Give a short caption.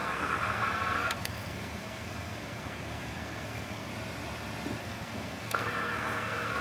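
Steady mechanical hum and whir from a minivan's wheel hub, played through the speaker of a Steelman ChassisEar chassis listening kit.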